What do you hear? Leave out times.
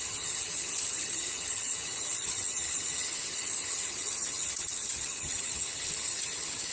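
Gas welding torch flame hissing steadily as aluminium filler rod is melted into the weld, with a few faint crackles.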